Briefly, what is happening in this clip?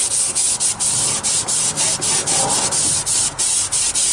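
Scotch-Brite pad wet with WD-40 scrubbed by hand around the lower liner sealing bore of a Caterpillar D13000 engine block.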